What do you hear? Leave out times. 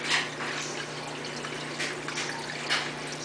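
Aquarium filter water splashing and dripping at the surface of the tank in irregular little splashes, over a steady low hum.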